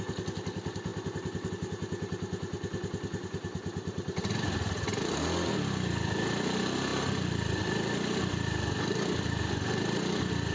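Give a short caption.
Honda Dio scooter's single-cylinder four-stroke engine running, heard at its original exhaust muffler.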